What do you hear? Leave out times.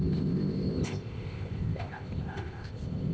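Street traffic rumbling steadily.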